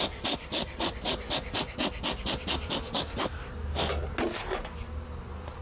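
Bee smoker's bellows puffing rapidly, about four quick puffs a second, stopping about three and a half seconds in, then two more puffs a moment later. Bees humming low underneath.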